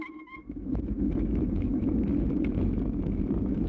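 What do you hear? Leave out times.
Radon ZR Race 6.0 mountain bike ridden over snow, heard from a camera on the front fork: a steady rumble of the knobby front tyre rolling through snow mixed with wind on the microphone, with frequent small knocks and rattles from the bike.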